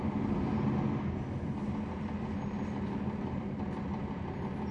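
Cummins ISL9 inline-six diesel engine of a 2011 NABI 416.15 transit bus running steadily, heard from inside the bus.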